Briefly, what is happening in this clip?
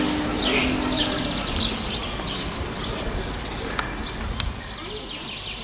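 Small songbirds chirping in the trees, a run of short, quickly falling chirps over a steady outdoor background hush.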